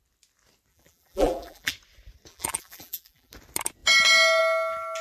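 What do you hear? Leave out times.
Knocks and clatter.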